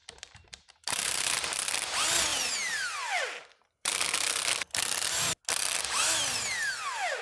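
Cordless impact driver hammering as it backs out the chuck bolts of a gas post driver's chuck tube, with a rapid mechanical rattle. It runs in three bursts, and the first and last end with the motor's whine falling as it spins down.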